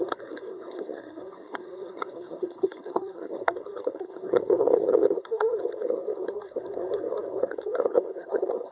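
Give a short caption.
Muffled water sound recorded underwater.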